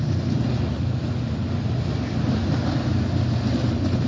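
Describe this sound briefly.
Strong wind buffeting the microphone over choppy sea water washing against a concrete seawall.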